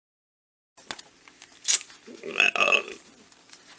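Dead silence for about the first second, then a man's breath and a drawn-out, hesitant 'uh', with a few faint clicks around it.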